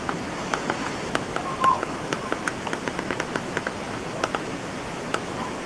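Rapid light clicks of the Kindle 3's five-way controller being pressed over and over to move the browser cursor, irregular at about two to four a second. A short chirp sounds once about one and a half seconds in.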